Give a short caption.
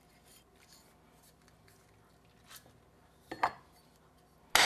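A plastic hand burger press knocking sharply on a wooden cutting board as beef patties are pressed, two pairs of knocks.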